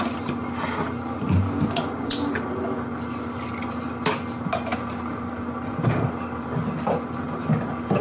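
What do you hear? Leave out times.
Glassware, bottles and ice being handled on a kitchen counter.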